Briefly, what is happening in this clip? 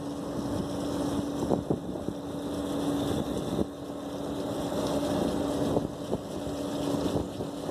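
Water jet from a hose nozzle spraying and hissing against the finned condenser coils of an air-cooled SKM chiller as they are washed, over a steady machine hum.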